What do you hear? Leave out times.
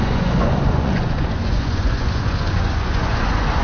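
Wind buffeting an action camera's microphone on a moving bicycle.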